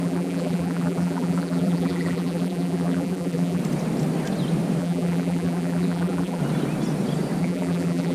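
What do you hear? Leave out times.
Steady, quiet outdoor background rush with faint, scattered short high chirps.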